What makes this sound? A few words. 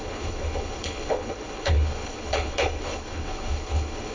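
screwdriver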